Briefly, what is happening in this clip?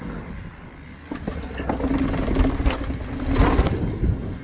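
YT Capra mountain bike rattling over paving and clattering down a flight of concrete steps.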